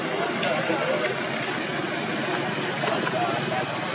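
Indistinct background chatter of several people's voices over a steady outdoor hum, with one sharp click at the very start.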